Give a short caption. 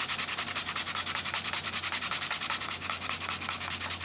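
Belt sander with a wooden knife-handle scale held against its belt: a steady, loud abrasive hiss of wood being ground.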